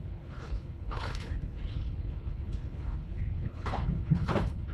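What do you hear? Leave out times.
Electric commuter train running, heard from inside the carriage.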